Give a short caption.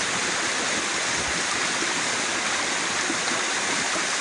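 Shallow rocky stream running, a steady rush of water.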